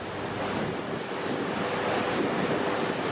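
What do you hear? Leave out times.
Icebreaker Kapitan Evdokimov's hull breaking through river ice at close range: a loud, continuous rush of crushed ice and churning water along its side, with wind buffeting the microphone.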